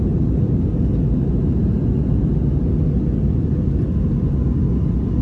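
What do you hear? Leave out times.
Steady loud rumble of a jet airliner's engines and airflow heard inside the cabin.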